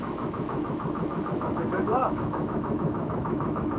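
Small fishing boat's engine running steadily at sea, with an even beat of about ten a second.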